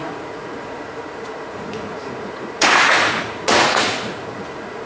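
Two .22 free-pistol shots about a second apart, each a sharp crack trailing off in the reverberation of an indoor range hall.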